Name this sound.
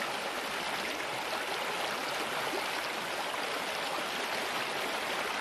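stream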